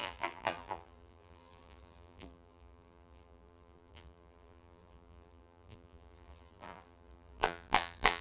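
Tarot cards being shuffled and handled: a quick run of card clicks at the start, a few faint ticks, then three sharp card snaps near the end.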